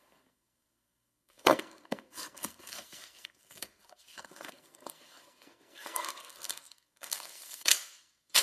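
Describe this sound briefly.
Cardboard Lego set box handled and opened, with scattered knocks and rustling as the parts are pulled out.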